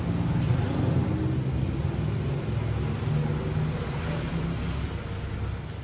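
A motor vehicle engine running close by with a low steady hum that slowly fades, street traffic, with two sharp knocks of a cleaver striking a wooden chopping block, about half a second in and near the end.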